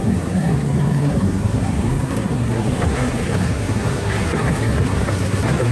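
Motor watercraft running at speed: a steady engine drone, with water rushing past and wind buffeting the microphone.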